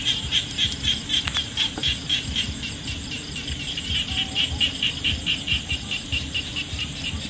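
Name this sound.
animal call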